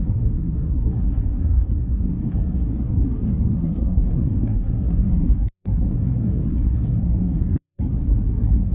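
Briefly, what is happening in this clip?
Steady low rumble of jet airliner cabin noise, engines and airflow heard from a window seat.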